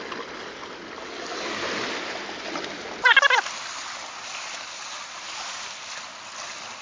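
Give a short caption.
Small ocean swells washing and breaking against a rock ledge, a steady surging wash of water.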